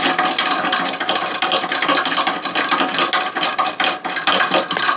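Plastic toilet flush lever being unscrewed from the tank wall: a steady run of small irregular clicks and rattles as the plastic mounting nut is worked loose inside the porcelain tank.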